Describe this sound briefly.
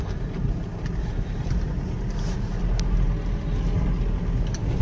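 Ford Endeavour SUV crawling over a rough, rutted dirt track, heard inside the cabin: a steady low engine and road rumble with a few sharp knocks as the vehicle jolts over the bumps.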